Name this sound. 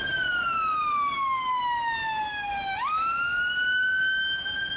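siren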